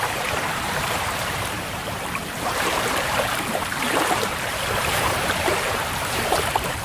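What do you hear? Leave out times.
Small waves of a calm sea splashing and washing onto the shore.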